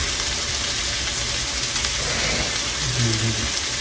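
Onions and green bell pepper sizzling steadily in a hot nonstick wok on a gas stove while red chilli sauce is poured in.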